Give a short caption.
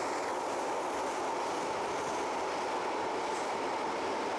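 Interior of an MTR Tseung Kwan O line subway car running through a tunnel: a steady, loud rumble of wheels on rail.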